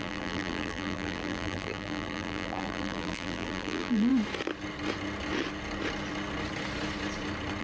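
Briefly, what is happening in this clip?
A small motor humming steadily.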